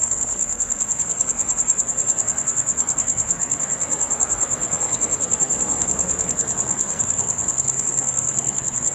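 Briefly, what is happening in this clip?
Crickets chirping in a continuous high, rapidly pulsing trill.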